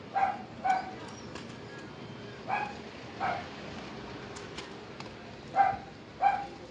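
A dog barking: seven short barks in groups of two or three, about half a second to a second apart.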